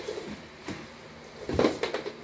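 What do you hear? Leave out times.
Cabinet drawers pulled open and pushed shut on metal drawer slides, the runners rattling as they roll, with a series of sharp knocks as the drawers hit their stops.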